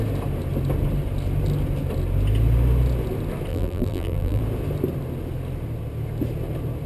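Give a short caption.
Jeep Cherokee XJ engine crawling at low revs over a rocky trail, swelling up in revs several times as it climbs over rocks. Sharp knocks and rattles from the body and suspension come in between.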